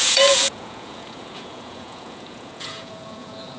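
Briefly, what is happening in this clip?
Fava beans sizzling loudly on a hot flat pan.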